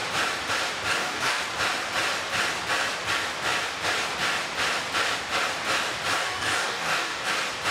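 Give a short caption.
Stationary C56 steam locomotive working on steam.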